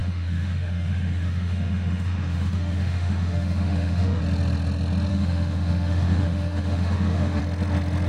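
Sonalika DI-50 RX tractor's diesel engine running steadily under load as the tractor ploughs dry ground: an even, low drone.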